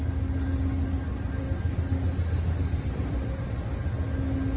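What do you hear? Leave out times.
Amtrak GE P42DC diesel locomotives' V16 engines running with a steady, deep drone and a constant hum, close beside the platform.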